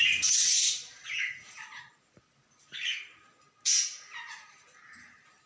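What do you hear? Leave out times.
Budgerigar giving short, harsh squawks and chirps, about eight in all at irregular intervals.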